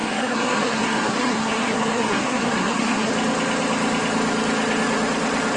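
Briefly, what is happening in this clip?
Kubota B2301 compact tractor's three-cylinder diesel engine running steadily.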